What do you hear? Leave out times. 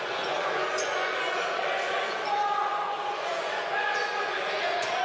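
Basketball game sound in a large echoing gymnasium: crowd and players' voices with a basketball bouncing on the hardwood floor.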